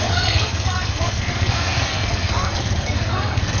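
A rear-engined business jet on low final approach, its engines making a steady rumbling roar, mixed with wind buffeting the microphone. Scattered voices of a crowd are heard underneath.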